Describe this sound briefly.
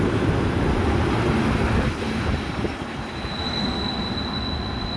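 Electric passenger trains on the rails.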